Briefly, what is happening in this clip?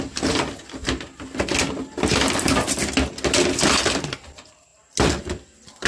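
Parts of a smart TV being pried and broken apart by hand: a run of sharp cracks and clicks.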